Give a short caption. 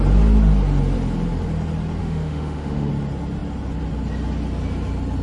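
BMW 7 Series engine started remotely from the display key.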